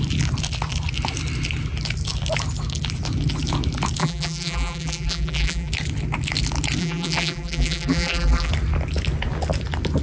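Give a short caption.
Long-coat Chihuahua biting and chewing a crisp green leaf held out by hand.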